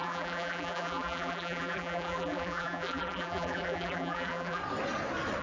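Studio audience laughing, a steady wave of crowd laughter that holds at one level throughout.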